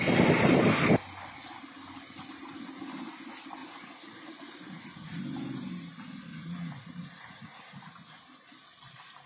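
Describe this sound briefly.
Street traffic in a jam: car engines running and tyres rolling through wet slush, with a steady high whine over the first part.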